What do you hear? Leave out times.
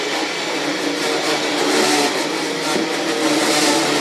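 Bullet-style personal blender running steadily while blending a protein shake.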